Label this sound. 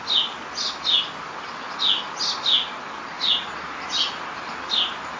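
animal call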